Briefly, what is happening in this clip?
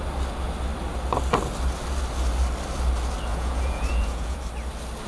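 Outdoor rural ambience over a steady low rumble.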